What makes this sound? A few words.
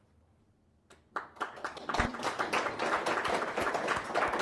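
audience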